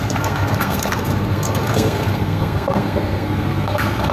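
Small scattered clicks of wire and screwdriver handling at the terminals of a plastic 8-pin relay socket, the sharpest about three seconds in, over a steady low hum.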